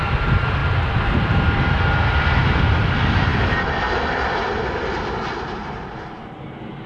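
Aircraft engines at takeoff power: a deep rumble with a high whine over it. The rumble fades away over the second half as the plane climbs away.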